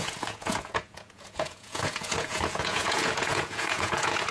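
White packing paper crackling and rustling in irregular handling noises as gloved hands pull and pull aside the paper wrapping around an item in a padded mailer. The crackles are sparse for the first couple of seconds, then come thick and fast.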